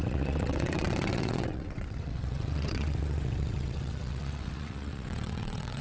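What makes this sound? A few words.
motorcycle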